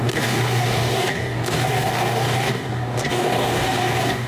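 Food processor motor running in long pulses, its blade grinding frozen watermelon granita into smooth sorbet. The grinding breaks off briefly about every second and a half.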